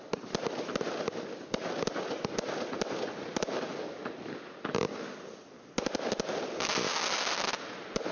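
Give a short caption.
90-shot fireworks fan compound battery firing, a rapid, continuous stream of shots and bursting stars.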